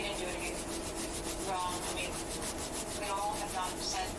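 A Crayola Silly Scents colouring stick rubbing against sketchbook paper as an area is shaded in blue.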